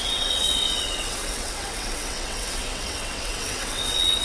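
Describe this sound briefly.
Birds calling over a steady outdoor hiss.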